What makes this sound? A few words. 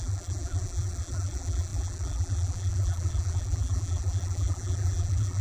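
freight train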